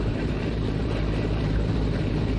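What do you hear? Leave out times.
A ferry's engines droning steadily with a deep hum under a rushing noise.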